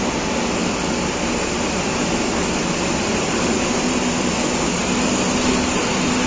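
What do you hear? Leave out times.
Madrid Metro series 2000B train pulling out of the platform and running away down the track.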